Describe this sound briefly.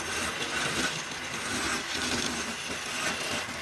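Wood lathe running with a hand-held metal turning tool cutting into the spinning wooden spindle: a continuous rasping hiss of the cut over the machine's running, swelling and easing as the tool works.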